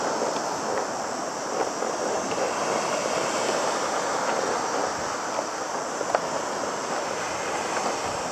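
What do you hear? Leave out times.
Sea water sloshing and splashing steadily around a windsurf board being paddled, with a few small knocks now and then.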